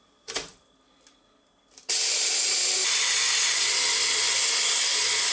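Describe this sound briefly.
A few light knocks of the blender jug and lid being handled.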